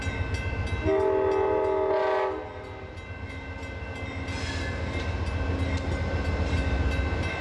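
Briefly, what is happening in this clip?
Amtrak GE Genesis diesel locomotive sounding its air horn for a grade crossing: five chord-like blasts, the fourth shorter, over the low rumble of the approaching train. Crossing bells ring steadily throughout.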